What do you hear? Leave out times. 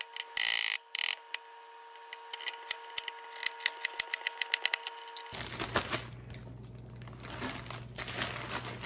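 A cleaver chopping vegetables on a wooden cutting board: sharp knocks, in quick runs of strikes.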